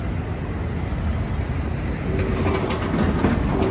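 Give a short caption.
City street traffic dominated by trams running on street rails: a steady rumble.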